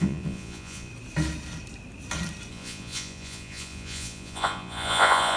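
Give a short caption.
A cat playing with a rusty metal pipe on a wooden tabletop.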